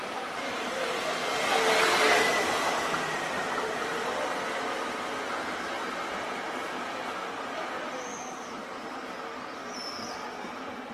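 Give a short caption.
City street ambience with a passing motor vehicle.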